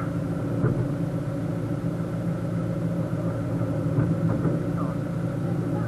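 Narrowboat engine idling steadily, with a couple of short knocks, about half a second in and again about four seconds in.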